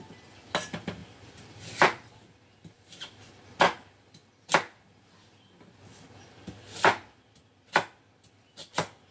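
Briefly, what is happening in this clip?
Kitchen knife chopping on a wooden cutting board.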